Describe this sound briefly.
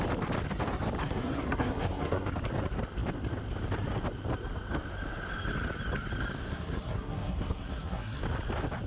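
Loud, steady wind buffeting on the microphone of a camera riding on a moving motorcycle, with the motorcycle's running and road noise underneath.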